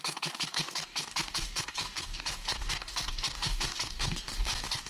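Airsoft rifle firing a rapid, steady string of shots, about seven a second, close at hand.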